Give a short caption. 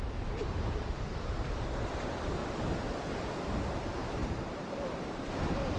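Ocean surf washing onto the shore, with wind buffeting the microphone in a low, uneven rumble.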